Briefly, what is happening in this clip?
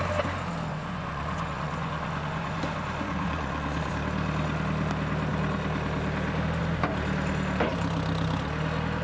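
1970 Case 350 crawler loader's engine running steadily as the machine moves a felled pine tree with its bucket, the engine note stepping up and down.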